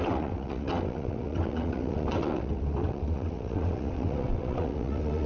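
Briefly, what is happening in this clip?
Caterpillar 320C L hydraulic excavator's diesel engine running with a steady low hum while its bucket scrapes and knocks against a soil-and-rock slope, with several sharp clunks and scrapes spread through.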